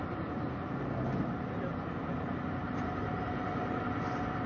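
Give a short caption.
Boat engine running steadily, a constant drone with no change in speed.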